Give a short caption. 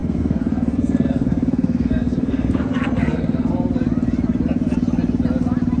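A scooter engine idling steadily, with the chatter of a crowd of people talking around it.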